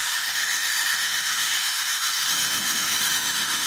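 Wind-up toy fishing pond game turning, its clockwork running with a faint steady whir.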